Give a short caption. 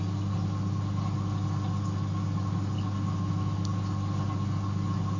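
Steady low mechanical hum of a marine aquarium's pumps and equipment running.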